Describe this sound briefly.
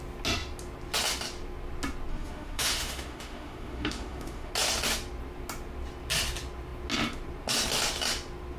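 Go stones clacking down on a board, about thirty sharp clicks at an uneven pace, some in quick pairs, as moves are played through. A faint steady hum lies underneath.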